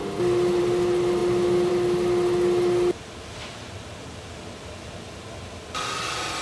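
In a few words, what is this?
bandsaw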